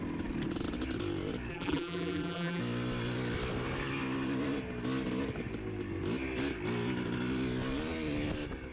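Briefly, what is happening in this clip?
Dirt bike engine running hard under load, its pitch rising and falling again and again as the throttle is worked.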